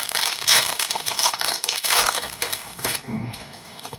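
Foil wrapper of a Pokémon TCG booster pack crinkling as it is torn open and handled, in quick irregular crackles that die away after about three seconds.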